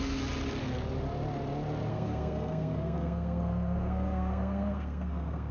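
Suzuki Swift rally car engine at high revs as the car slides through a gravel corner and accelerates away. The pitch climbs steadily, then drops suddenly about four and a half seconds in.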